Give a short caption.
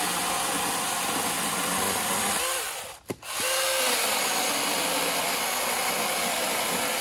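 Battery-powered 6-inch brushless mini chainsaw running under load as it cuts through a hard oak limb. It runs in five long runs separated by brief pauses, the motor's pitch bending as each run starts.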